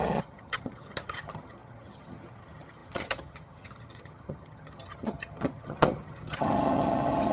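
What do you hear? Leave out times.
Metal hand tools clicking and knocking as a ratchet works bolts on a car's engine and gearbox.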